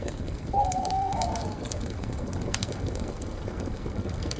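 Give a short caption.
Layered ambience of a bubbling cauldron and a crackling fire.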